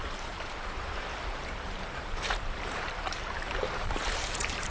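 Lake water splashing and lapping around a small inflatable boat as its plastic oars dip and pull, with a splash about halfway and a few more near the end, over a steady low wind rumble on the microphone.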